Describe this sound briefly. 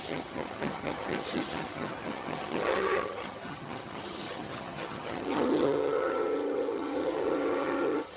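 Steam locomotives at speed heard from an open carriage window, with LNER A3 Flying Scotsman 4472 working alongside.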